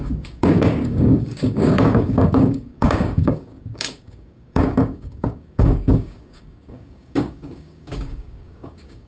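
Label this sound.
mallet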